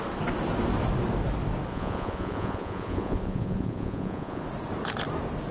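Steady wind buffeting the microphone outdoors, a low rumbling noise, with a brief cluster of sharp clicks about four and a half seconds in.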